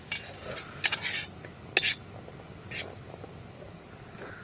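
Metal fork clinking and scraping against a frying pan while turning bacon, a few sharp clinks roughly a second apart.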